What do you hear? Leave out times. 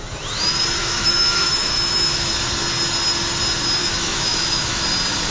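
Cordless drill spinning up and running steadily with a high motor whine as it bores into the wall of a drinks cooler cabinet.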